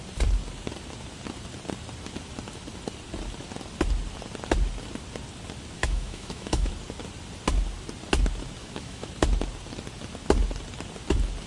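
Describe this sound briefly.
Machete chopping into a damp fallen log.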